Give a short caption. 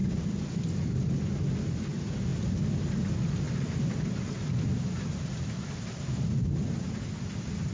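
Heavy rain pouring down steadily in a thunderstorm, with repeated low rumbles of thunder swelling and fading.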